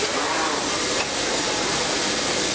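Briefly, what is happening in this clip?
Steady machine noise of plastic injection molding machines and their conveyor belts running, with two sharp clicks and a few short hisses now and then.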